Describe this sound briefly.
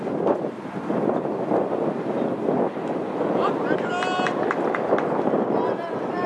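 Outdoor football-match ambience: indistinct voices of players calling across the pitch.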